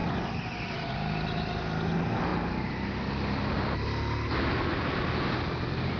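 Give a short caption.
Sodi RX8 rental go-kart's four-stroke engine running hard through a lap, its pitch climbing on the straights and falling as it slows for the corners, with tyres squealing through the turns.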